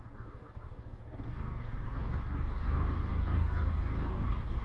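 Motorcycle engine running while riding, with a steady low pulsing, growing louder about one and a half seconds in.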